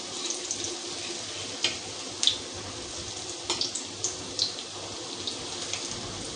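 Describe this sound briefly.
Moong dal fritters deep-frying in hot oil in a wok, sizzling steadily with scattered crackles and pops.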